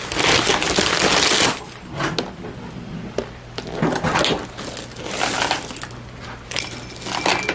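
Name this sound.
plastic bag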